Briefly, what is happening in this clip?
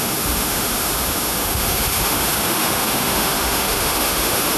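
Ocean waves breaking on a beach: a wash of surf that swells and eases.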